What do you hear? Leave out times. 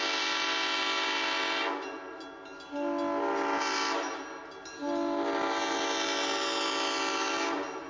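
A diesel locomotive horn chord fades out, and after a cut a grade-crossing bell dings steadily.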